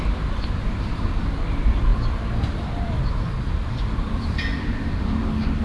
中壢藝術園區, Taoyuan City - in the Park
in the Park, Bird call, traffic sound
Zhongli District, 新街溪河濱步道, August 2017